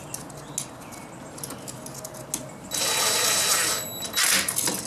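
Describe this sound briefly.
Scattered small clicks and light metallic clatter as a toggle light switch and its copper wire are handled and the wire is fitted around a brass screw terminal.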